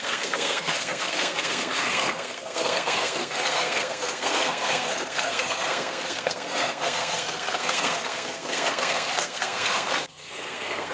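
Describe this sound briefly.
Tap water gushing onto a heap of field snails while a hand stirs them, the shells clicking and clattering against each other.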